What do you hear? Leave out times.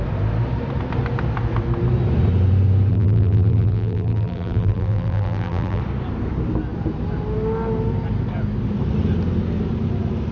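Supercar engines as the cars drive off slowly one after another.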